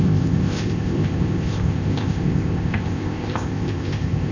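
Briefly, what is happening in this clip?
Steady low hum of the ship's machinery, with scattered crinkling rustles of an aluminized fire proximity suit as its trousers are pulled on.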